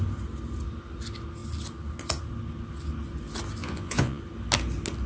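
Tarot cards being drawn from the deck and laid down on a wooden table: a scattering of faint, short clicks and taps as the cards are handled and placed.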